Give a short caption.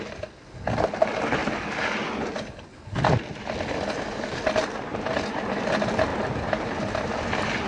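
Mountain bike rolling fast down a packed-dirt trail: steady tyre noise on dirt and gravel with a continual rattle and clatter of the bike over bumps. A few times it briefly drops away and comes back with a knock.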